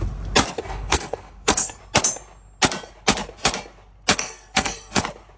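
Semi-automatic pistol fired repeatedly out of an open car window, heard from inside the cabin: about a dozen shots at roughly two a second, unevenly spaced.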